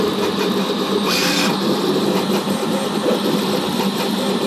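Monoprice Select V2 3D printer running a print: its stepper motors buzz and whine in a quick, uneven pattern as the print head moves, over the steady sound of its fans. A short hiss comes about a second in.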